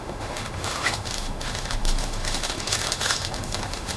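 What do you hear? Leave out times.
Foil wrapper of a trading card pack crinkling faintly as it is handled and torn open.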